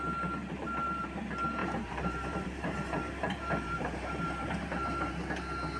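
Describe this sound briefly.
Komatsu crawler excavator's travel alarm beeping at an even rate over its running diesel engine and the rattle of its tracks as it moves.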